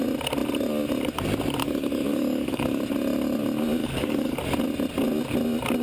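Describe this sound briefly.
Yamaha YZ85 two-stroke dirt bike engine being ridden, its revs rising and falling with the throttle.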